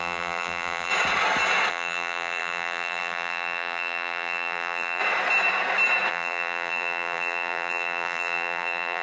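LokSound 5 sound decoder in an HO-scale diesel locomotive model playing diesel engine sound through its small onboard speaker, with the locomotive bell ringing about twice a second. The bell stops shortly before the end.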